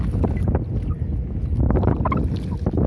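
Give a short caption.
Wind buffeting the phone's microphone, a steady low rumble.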